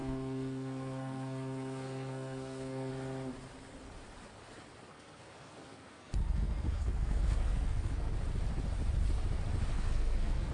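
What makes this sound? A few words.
ship horn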